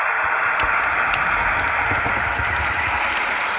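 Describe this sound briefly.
HO-scale model freight train, a Jouef SNCF diesel locomotive pulling four-axle tarpaulin wagons and covered wagons, running past on the layout track with a steady rattle of wheels on rail.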